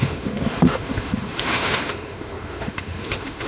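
Crumpled kraft packing paper rustling and crinkling as hands dig through a cardboard box, with a couple of sharp clicks from the box, one at the start and one about half a second in.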